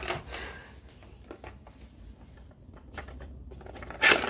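Plastic clicks and knocks of a toy dinosaur ball gun being handled and fired, with a short sharp burst at the start and a louder one a little past three and a half seconds in.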